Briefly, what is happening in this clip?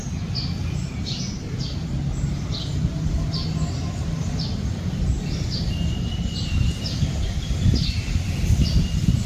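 Outdoor ambience.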